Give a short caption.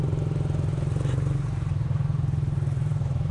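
ATV engine running at low, steady throttle, a deep even pulsing hum.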